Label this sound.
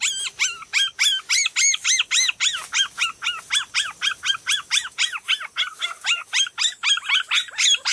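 puppy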